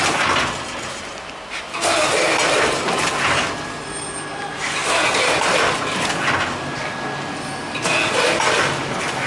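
Automatic potato-chip packing machine, a vertical bagger fed by a 10-head multihead weigher, running through its cycle. Each cycle brings a burst of rattling clatter lasting about a second and a half, as a weighed charge of chips drops into the bag. The bursts come about every three seconds, four times in all, over a steady low machine hum.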